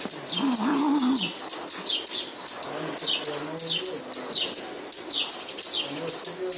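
Small birds chirping continually, with quick high downward chirps several times a second. About half a second in there is a short, low, wavering sound that lasts under a second.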